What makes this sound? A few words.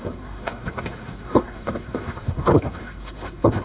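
tool handling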